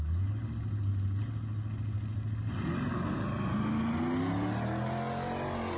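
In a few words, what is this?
truck engine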